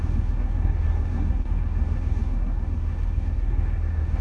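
Tanzer 26 sailboat's auxiliary motor running steadily under way, a loud low drone with a fast, even pulse.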